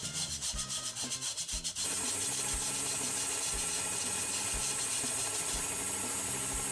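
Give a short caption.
Flour being scraped through a metal mesh sieve.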